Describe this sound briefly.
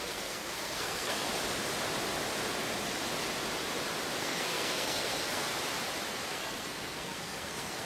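Sea surf.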